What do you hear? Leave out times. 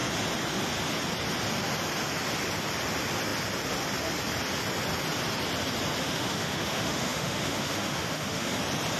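Steady roar of a waterfall in spate, swollen by heavy rain, with floodwater rushing down the gorge.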